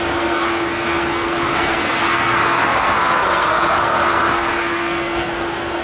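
Boeing 787-8 jet engines at takeoff thrust during the takeoff roll: a continuous broad jet noise that swells about halfway through and eases again, over a steady hum.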